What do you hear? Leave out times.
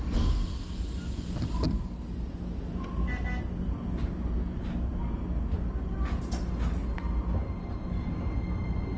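A Keisei Line electric train pulls away from a station. After a few short tones and knocks.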